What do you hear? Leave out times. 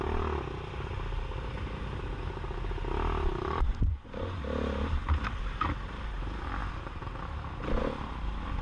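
Off-road motorcycle engine running hard under throttle, rising and falling with the riding, with rattling and clatter from the bike over rough ground, heard from a helmet-mounted camera.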